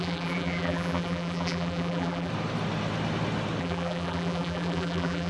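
Turbocharged diesel engine of an International Harvester 1466 pulling tractor running hard under load as it drags a weight-transfer sled, holding a steady pitch.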